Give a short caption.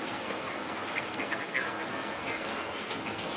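Heavy rain falling, a dense steady hiss of raindrops.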